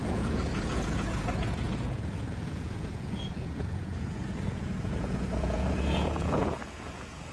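Motorcycle engine running at riding speed, with road and traffic noise around it; the sound drops off sharply near the end.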